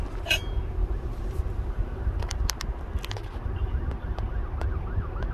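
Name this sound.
siren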